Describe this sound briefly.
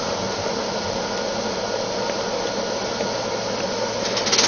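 Live-steam garden-scale Aristo-Craft Mikado locomotive running with a steady hiss of steam and a light rattle.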